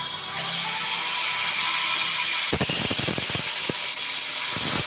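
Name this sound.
mechanism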